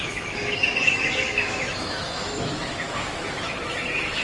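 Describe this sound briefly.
Red-vented bulbuls giving short, quick chirping calls, scattered irregularly throughout.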